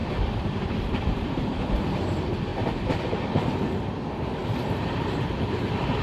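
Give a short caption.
Express passenger train running at speed, heard from on board, with a steady rumble and scattered clacks of the wheels over the rail joints.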